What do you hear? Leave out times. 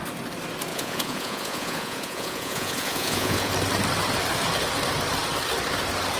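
Model railroad steam locomotive made by IHC, pulling passenger cars, running on the track with the steady noise of its motor and wheels on the rails.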